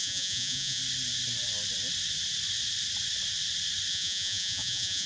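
A steady, high-pitched insect chorus, running without a break.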